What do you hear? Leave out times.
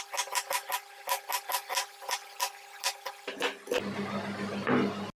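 Knife slicing onion on a wooden chopping board.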